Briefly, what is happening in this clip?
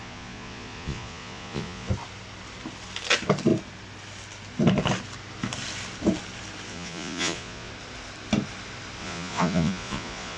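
Irregular knocks, clatters and short rustles of a cardboard box and bubble-wrapped plastic blender parts being handled and unpacked, over a low steady hum.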